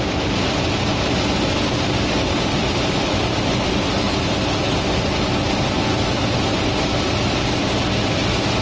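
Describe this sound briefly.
Steady hiss of heavy rain and wet-road spray heard inside a Volvo semi-truck cab at highway speed, over the low, even drone of the engine.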